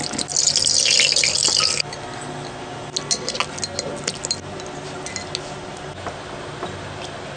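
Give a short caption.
Wire whisk beating liquid coffee in a glass bowl: sloshing, with the wires clicking against the glass.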